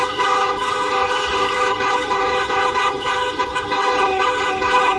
Tun. Rogier, Bruxelles, Belgique - European demonstration of Taxi drivers against Uber